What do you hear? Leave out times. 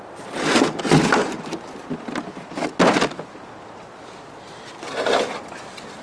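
Steel track links of a Magna Trac mini bulldozer clinking and rattling as the fully slackened track is worked off its sprockets by hand. Irregular clanks and short clattering bursts.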